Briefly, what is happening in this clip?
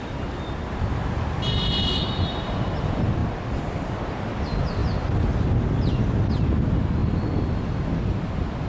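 Outdoor street noise.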